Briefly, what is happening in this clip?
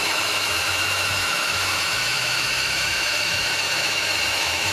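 Bandsaw running steadily, its blade cutting through 20 mm MDF board, with a constant high whine over the noise of the cut.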